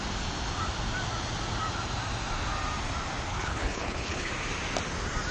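Wind rumbling on the microphone, with faint short honking calls of distant waterbirds over the first half.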